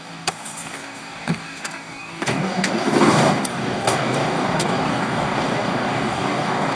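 Semi truck's diesel engine cranking and catching about two and a half seconds in, then idling steadily. Before it starts there is only a faint steady hum with two light clicks.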